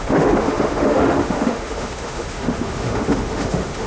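Rain ambience playing steadily, with a rumble of thunder that swells about a third of a second in and fades over the next second.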